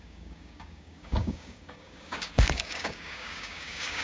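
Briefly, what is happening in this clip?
Rustling and scraping close to a hand-held phone's microphone as a person moves quietly.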